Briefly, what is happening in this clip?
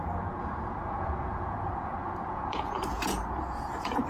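Light clicks and taps of small painted model jets being handled, knocking against each other and the cutting mat.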